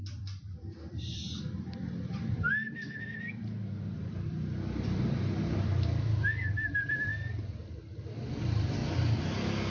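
Three short rising whistled notes, a few seconds apart, over a steady low rumble and a hiss of traffic that swells near the end.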